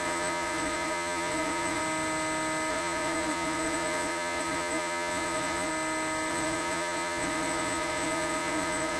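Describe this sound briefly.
Electric motor and propeller of a Skywalker FPV plane running at a steady cruise throttle: a constant whine of several fixed tones over an even hiss, unchanging throughout.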